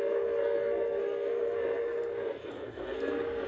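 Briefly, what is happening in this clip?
Chime steam whistle from an LGB G-scale model steam locomotive's onboard sound system, played through its small speaker over the running sound.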